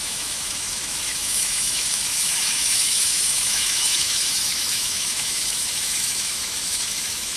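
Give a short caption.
Masala-battered fish and fish roe pieces deep-frying in hot oil in a large iron kadai.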